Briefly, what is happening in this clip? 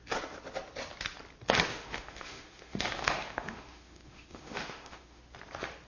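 Stiff brown paper postal wrapping crinkling and tearing in irregular rustles as it is cut open and peeled away from a taped cardboard box.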